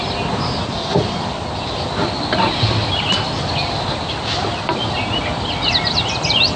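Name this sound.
outdoor ambience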